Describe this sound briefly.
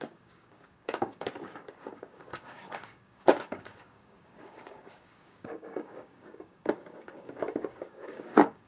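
Someone handling and rummaging through DVD box sets.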